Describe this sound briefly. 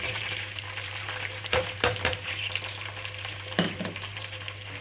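Sliced onions frying in hot oil in a non-stick pot, sizzling steadily, stirred with a metal ladle that gives occasional clicks and scrapes against the pot.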